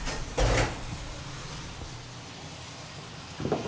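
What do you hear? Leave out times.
Ceramic bowls and dishes knocking and clinking as they are set down on a wooden table.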